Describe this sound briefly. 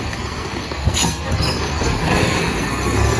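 Labrie Automizer automated side-loader garbage truck at work.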